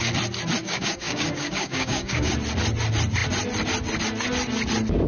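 Hand saw cutting through a downed pine log in quick, even strokes that stop about four and a half seconds in.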